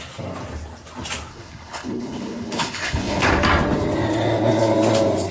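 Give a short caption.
A Savannah cat growling in long, drawn-out spells and hissing.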